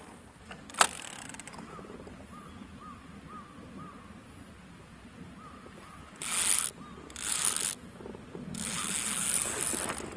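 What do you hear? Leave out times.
Diamond Reel Micro II 301 inner-spool spinning reel being wound, its gears whirring and clicking in spells that stop and start.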